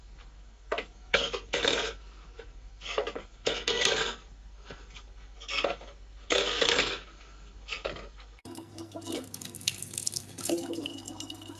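A stainless-steel pet bowl scraped and knocked across a wooden floor by a cat's paw, in several short irregular scrapes. About two thirds of the way through, a thin stream of water from a tap runs steadily into a plastic bottle, over a low hum.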